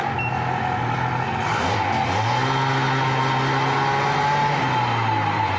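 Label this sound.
snowmobile engine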